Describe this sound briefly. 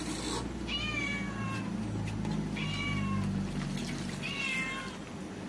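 A cat meowing repeatedly.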